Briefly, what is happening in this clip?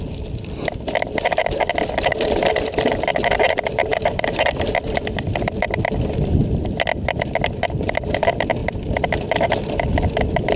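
Mountain bike rolling fast along a dirt forest trail: a steady rush of tyres on the ground, with frequent sharp clicks and rattles as the bike jolts over roots and bumps.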